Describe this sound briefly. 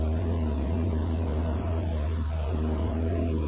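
Van's RV-6A light aircraft's piston engine and propeller droning steadily in flight, heard from inside the cockpit.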